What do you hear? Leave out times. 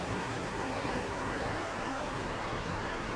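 Water pouring over a dam spillway and churning below it: a steady rushing noise with no break.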